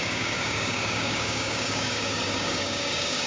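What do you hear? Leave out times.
Beriev Be-200 amphibian's twin turbofan jet engines running at a steady, loud level as the aircraft speeds across the water surface.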